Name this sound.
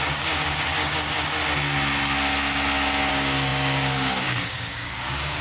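rotary hammer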